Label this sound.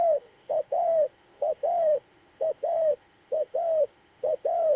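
spotted dove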